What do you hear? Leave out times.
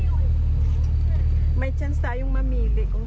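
Open-top tour bus running with a steady low rumble.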